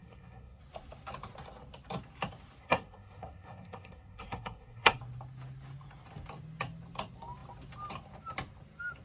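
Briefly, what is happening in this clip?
Irregular clicks, taps and knocks of hands fitting wiring connectors and parts into the metal housing of an RV converter power center.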